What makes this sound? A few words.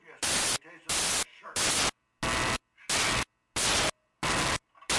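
static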